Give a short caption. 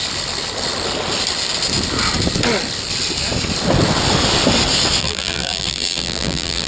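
Steady rushing noise of wind and sea on an offshore fishing boat, picked up by a hat-mounted camera's microphone, with muffled voices now and then.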